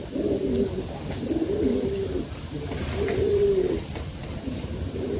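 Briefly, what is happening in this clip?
Miro pigeons cooing: a run of low, rolling coos, one phrase after another, over a low wind rumble on the microphone.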